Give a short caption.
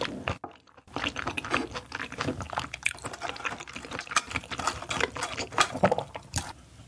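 Close-miked wet chewing and mouth sounds of eating a steamed scallop dipped in fresh cream: a dense run of squishy, smacking clicks.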